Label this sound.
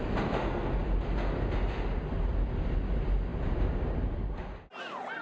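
subway train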